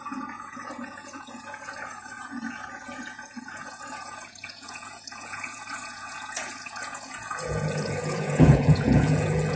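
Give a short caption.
Front-loading washing machine on a wash cycle with shoes in the drum.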